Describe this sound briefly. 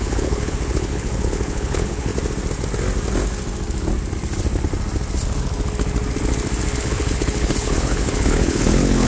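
Trials motorcycle engines: a steady nearby engine throb, with bikes climbing a rocky trail whose revs rise and fall several times as the riders work the throttle over rocks and logs.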